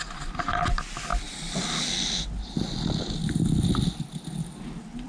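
A dog snoring in its sleep, with slow, rasping breaths. About half a second in, a sharp knock comes from the camera being handled.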